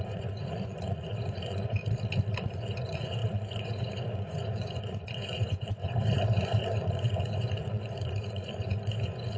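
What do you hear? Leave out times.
Steady wind rush and road rumble picked up by a GoPro mounted on the handlebars of a moving fixed-gear bicycle.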